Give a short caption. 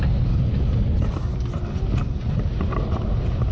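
Steady low rumble inside a parked airliner's cabin, the drone of its air and ventilation system, with scattered light clicks and knocks from passengers moving in the aisle.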